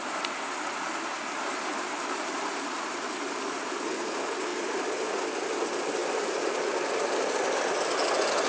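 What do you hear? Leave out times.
Gauge 1 live-steam model of a Chesapeake & Ohio articulated steam locomotive running along the track, a steady hiss of steam with wheel clatter on the rails.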